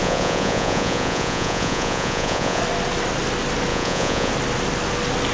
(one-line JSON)
{"title": "Gyumri, Arménie - Gyumri railway station", "date": "2018-09-09 19:00:00", "description": "Into the Gyumri station, rain falling. A train is coming from Erevan and is going to Batumi (Georgia) and after, the Gyumri-Erevan train is leaving. Into the Gyumri station, announcements are loud, and the time is very-very long ! Everything is slow. It's a forbidden sound. The station master went 4 times to see me and was aggressive. At the end, I had to leave.", "latitude": "40.79", "longitude": "43.86", "altitude": "1547", "timezone": "Asia/Yerevan"}